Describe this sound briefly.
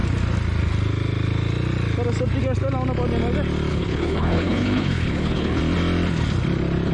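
Dirt bike engine running as it is ridden over a rocky track, with a person's voice heard over it.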